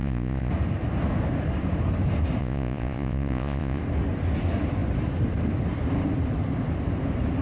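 Autorack freight cars rolling past close by: a steady low rumble of steel wheels on the rails.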